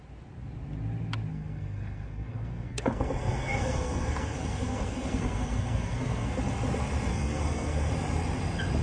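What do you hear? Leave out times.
Nice Robus sliding-gate operator's motor running, its pinion driving the gate along the toothed rack.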